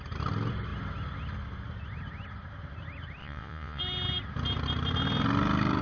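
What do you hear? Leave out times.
Motorcycle engines idling in city traffic.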